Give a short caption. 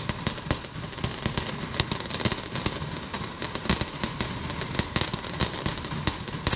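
Mascletà: gunpowder firecrackers going off in a dense, unbroken rapid string of bangs, with no pause.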